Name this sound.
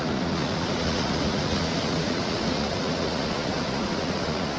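ocean surf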